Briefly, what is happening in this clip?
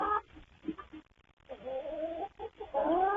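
Hens calling in the coop: drawn-out clucks whose notes rise in pitch, in two bouts.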